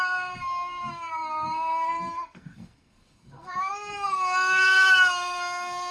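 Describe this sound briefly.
A cat yowling.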